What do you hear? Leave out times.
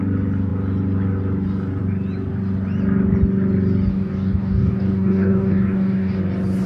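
Engine of a river cruise boat running steadily as the boat passes at low speed.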